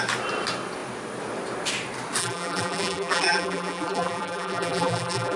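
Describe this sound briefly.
Kitchen knife chopping a cucumber.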